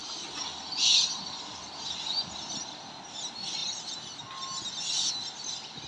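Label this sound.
bus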